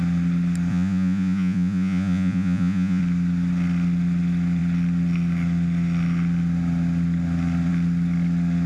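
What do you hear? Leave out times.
Ultralight trike's engine and pusher propeller running steadily in flight, a constant-pitch drone with wind rush over the open airframe.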